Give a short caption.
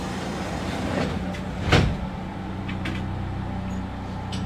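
Standing Kintetsu electric train heard from inside the cab.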